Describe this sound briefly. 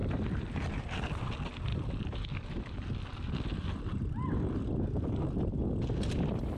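Mountain bike riding over a gravel trail and a wooden boardwalk, heard from a camera on the bike: the tyres rumble and rattle and wind buffets the microphone.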